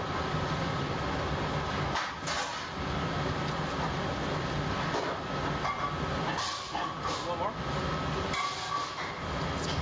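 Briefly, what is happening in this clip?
Steady machinery hum with a thin constant whine, over indistinct background voices, broken a few times by short clinks or clatters.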